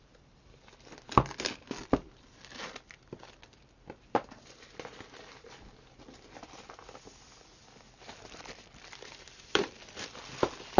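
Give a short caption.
Plastic shrink-wrap being torn and crinkled off a sealed CD album box, with scattered sharp clicks and taps as the packaging is handled.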